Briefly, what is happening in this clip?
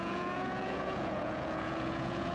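Ferrari F12tdf and McLaren Senna accelerating hard away from a standing start, engines at full throttle with the pitch climbing through the gears.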